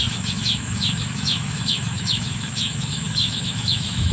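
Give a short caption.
Rural outdoor ambience.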